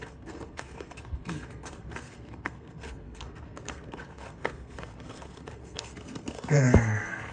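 Unpacking a red dot sight by hand: faint rustling and scraping of its packaging, with scattered light clicks and taps. A brief vocal sound comes near the end.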